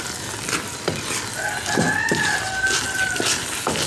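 A rooster crowing once: one long call that starts about one and a half seconds in and lasts about two seconds. Under it, a wooden spatula clicks and scrapes against an aluminium wok as sticky rice is stirred.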